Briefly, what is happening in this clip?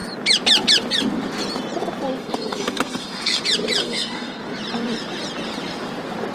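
Rock pigeons cooing steadily while they feed, with wing flapping and scattered high chirps from other birds.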